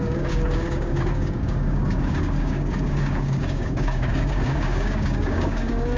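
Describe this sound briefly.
Mitsubishi Mirage Cyborg RS rally car's MIVEC four-cylinder engine at full effort, heard from inside the cabin, its pitch climbing through the revs and dropping at each gear change. Under it runs a constant gravel rush from the tyres and stones striking the car.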